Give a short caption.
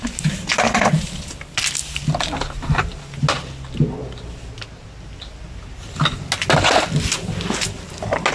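Plastic hubcaps being handled on a concrete surface.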